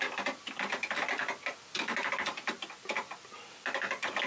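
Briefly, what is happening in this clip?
Typing on a TRS-80 Model III keyboard: quick runs of key clicks broken by short pauses.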